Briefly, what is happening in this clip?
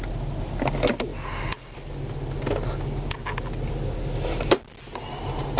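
2003 Nissan Maxima's V6 engine idling steadily, heard from inside the cabin, with a few light clicks and knocks as hands move over the interior trim.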